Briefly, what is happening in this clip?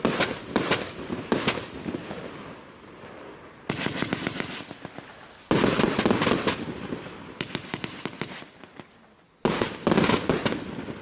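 Emperor Fireworks 'Guerrilla Warfare' 103-shot firework cake firing continuously: shot after shot of launches and aerial bursts in rapid volleys.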